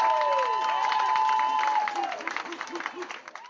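Club audience clapping and cheering with whoops over a long held high note, thinning out in the second half. The sound cuts off suddenly near the end.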